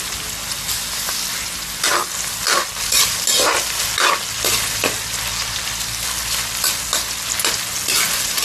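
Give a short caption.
Sliced okra sizzling steadily in hot oil in a metal wok, while a metal ladle stirs it, scraping and clinking against the pan in irregular strokes.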